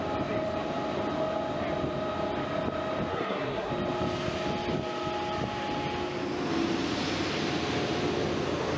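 Hydraulic machinery of an aircraft carrier's weapons elevator running as its deck hatch swings open: a steady mechanical hum with a few held tones over a wash of noise.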